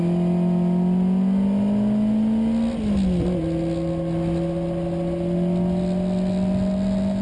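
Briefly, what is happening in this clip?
Lola Mk1 sports racing car's engine heard from its open cockpit, running steadily at part throttle behind the safety car.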